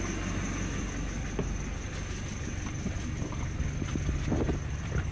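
Steady low rumble of a car, with scattered light knocks and rustling from a handheld phone being moved about.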